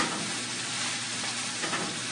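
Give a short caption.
Food sizzling in a frying pan on a gas burner as it is stirred, with the utensil scraping and knocking against the pan at irregular moments.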